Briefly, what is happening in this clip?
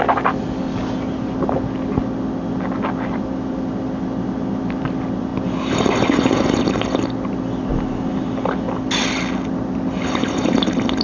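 A person tasting red wine in the mouth.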